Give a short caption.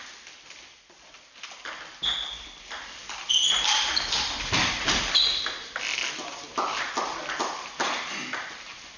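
Table tennis balls clicking off bats and the table in quick rallies.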